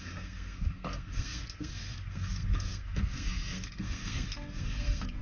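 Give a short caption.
Paintbrush bristles rubbing across an old wooden cabinet floor as a dark wood finish is brushed on, in quick repeated strokes.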